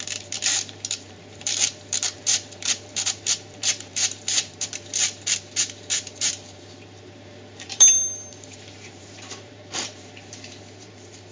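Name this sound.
ratchet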